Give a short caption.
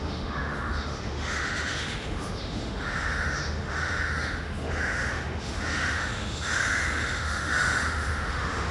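Crows cawing over and over, a long run of short calls, over a steady low hum.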